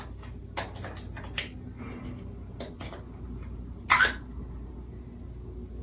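Small plastic hair-dye bottle being handled and its cap twisted open: a run of light plastic clicks, with a brief louder scrape about four seconds in.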